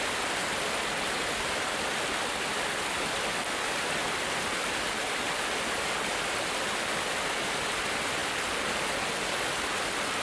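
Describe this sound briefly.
A small cascade of stream water spilling over a low concrete weir: a steady, even rush of water.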